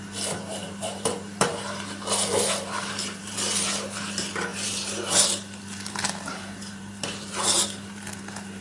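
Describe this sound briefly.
Steel ladle stirring thick, simmering milk and rice for kheer in a stainless steel pot, scraping and clinking against the bottom and sides at irregular intervals.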